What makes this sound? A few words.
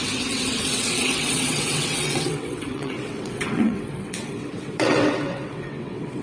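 toilet flush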